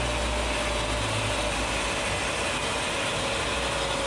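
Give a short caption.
Electric motor of a motorised TV wall bracket running with a steady mechanical hum as it swings the TV out from the wall.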